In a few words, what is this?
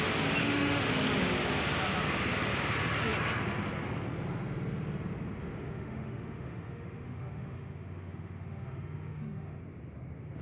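road traffic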